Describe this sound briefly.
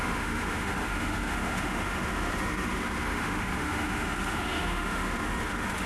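Steady background hum with a low rumble and a few constant tones, broken by a handful of faint clicks.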